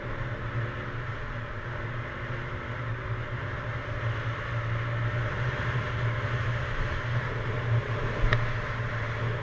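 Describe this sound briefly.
Yamaha DT175's single-cylinder two-stroke engine running while the bike is ridden, its pitch rising and falling with the throttle.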